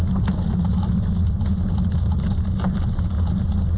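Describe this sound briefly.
Steady low wind rumble on the microphone, with faint scattered ticks and rattles over it.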